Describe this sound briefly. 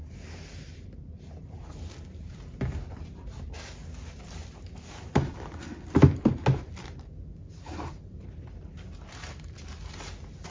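Cardboard shoebox and its wrapping paper being handled: scattered knocks and clicks with stretches of paper rustling as sneakers are pushed into the box and the lid is closed.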